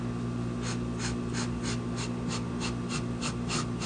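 Felt-tip marker drawing on brown pattern paper, a faint run of short scratchy strokes about three or four a second as a curve is freehanded.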